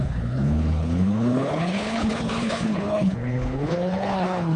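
Off-road vehicle engine revving hard under load: the pitch climbs over about two seconds, falters several times in the middle, then rises again and holds high near the end.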